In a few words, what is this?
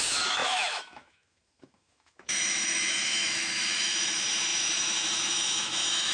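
circular saw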